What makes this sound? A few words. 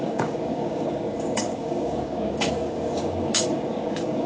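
hammer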